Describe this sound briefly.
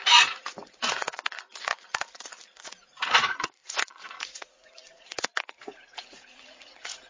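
Drywall taping knife scraping and squeaking over joint compound and paper tape on drywall, in a series of quick swipes and taps with a few brief high squeaks. The audio is time-accelerated, so the strokes come fast and sound high-pitched.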